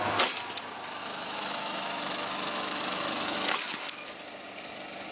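Small utility vehicle's engine running as it drives off, growing fainter, with a sharp knock just under half a second in and another about three and a half seconds in.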